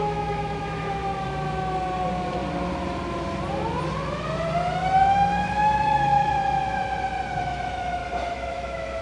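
Fire rescue truck's siren wailing as the truck drives off. Its pitch slowly falls, sweeps back up about three and a half seconds in, peaks, and slowly falls again.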